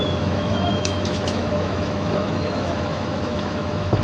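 Steady machine hum with a faint held tone, a few light clicks about a second in and a short knock near the end.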